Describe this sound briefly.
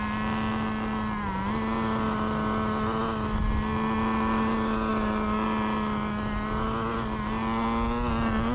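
Kyosho FW06 1/10 nitro RC touring car's small glow engine running as the car drives.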